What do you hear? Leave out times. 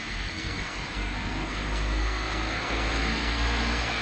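Thunder rolling after a lightning strike.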